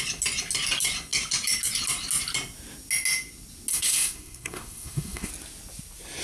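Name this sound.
spoon and mug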